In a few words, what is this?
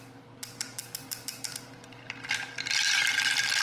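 glass jar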